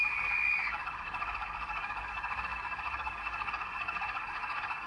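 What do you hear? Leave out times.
Sound-fitted Bachmann Class 20 model locomotive's decoder playing a recorded Class 20 English Electric diesel engine idling steadily through its small factory-fitted speaker, which gives a thin sound.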